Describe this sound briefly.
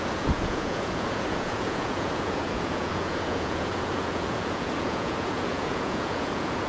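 Steady rush of a high-running creek pouring over a rock ledge into a pool.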